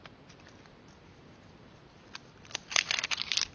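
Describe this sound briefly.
Craft tools being handled and set down on a cutting mat, with a few light clicks and knocks.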